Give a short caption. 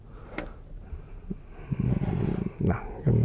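Plastic toy parts handled by hand.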